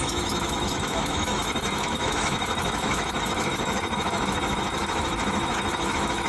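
Electric motor running steadily under heavy load, turning a belt, pulley and gearbox drive to an alternator, with a fast, even ticking over the running noise. The motor is overloaded and struggling to turn the drive, and soon starts to smoke.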